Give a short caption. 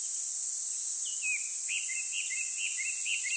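Small birds chirping in short rapid trills a few times.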